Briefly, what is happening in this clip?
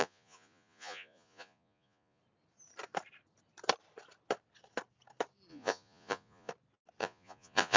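Freestyle skateboard clacking on pavement during warm-up footwork tricks: a long run of sharp, irregular snaps as the board's tail and wheels hit the ground.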